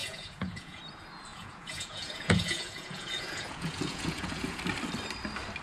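Petrol pouring from a one-litre plastic bottle into a 20-litre plastic container, then pouring from a plastic jerry can's spout back into the litre bottle to measure the next amount. There is a single sharp knock about two and a half seconds in.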